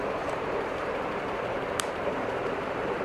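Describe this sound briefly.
Steady room noise, an even hiss with a faint low hum.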